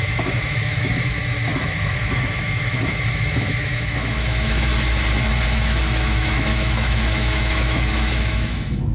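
FDM 3D printer at work: the print head's stepper motors whir in shifting pitched tones over the steady hiss of its cooling fan, with a few light ticks in the first few seconds. From about halfway the motor tones turn steadier and lower, and the hiss cuts off abruptly shortly before the end.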